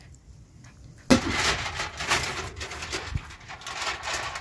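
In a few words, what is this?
aluminium foil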